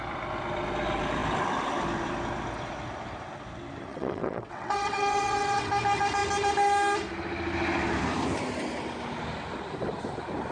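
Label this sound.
truck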